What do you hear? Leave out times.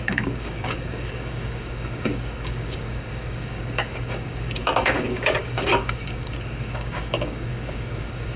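Scattered plastic clicks, taps and rattles of a headlight bulb and its socket being worked out of and into the headlight housing, coming in small clusters, over a steady low hum.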